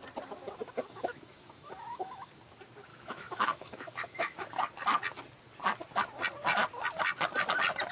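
Mixed flock of chickens and domestic ducks clucking and quacking, many short calls overlapping, busier from about halfway on.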